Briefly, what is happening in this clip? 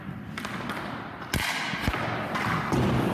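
Hockey practice on an indoor ice rink: about a dozen sharp knocks and thuds at irregular intervals, pucks and goalie equipment striking each other and the boards, with indistinct voices in the background.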